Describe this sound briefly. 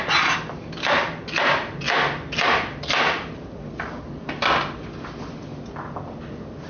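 Chef's knife chopping celery on a plastic cutting board.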